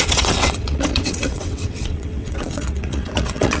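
Paper banknotes and a clear vinyl cash-envelope pocket in a ring binder being handled: soft rustling with a scatter of small light ticks, busiest in the first second.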